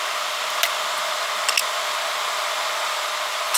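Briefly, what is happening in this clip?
Small hand tools, a soldering iron and pliers, being handled at a workbench during LED tape soldering: four or five small sharp clicks and taps over a steady low hiss.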